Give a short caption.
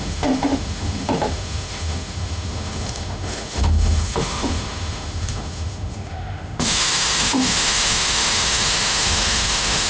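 A dosa frying on a hot flat griddle: batter crackling with many small pops.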